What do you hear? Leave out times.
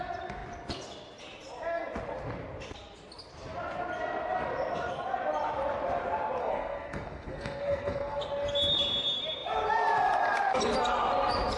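Live game sound in an echoing gym: a basketball bouncing on the court among players' shouts and calls.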